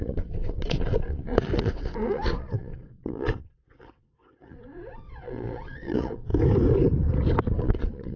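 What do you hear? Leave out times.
Muffled underwater rumble and gurgling of water moving around a camera held beneath the surface along a boat hull, broken by scattered knocks and scrapes.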